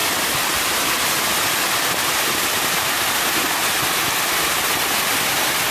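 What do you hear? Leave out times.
Waterfall spilling down a mossy rock face and splashing at its base: a steady, close rush of falling water, even throughout.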